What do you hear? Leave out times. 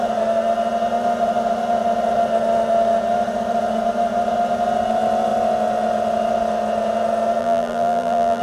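An FPV drone's electric motors and propellers whine steadily, the pitch wavering slightly up and down.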